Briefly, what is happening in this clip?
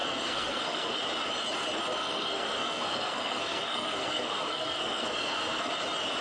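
CBN insert turning a slurry pump casting on a lathe: steady cutting noise with a high whine held at one pitch.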